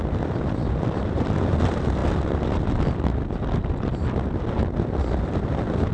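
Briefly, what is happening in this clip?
Wind rushing over the microphone of a camera riding on a moving car, with the low rumble of the car's tyres and engine on a worn asphalt road underneath.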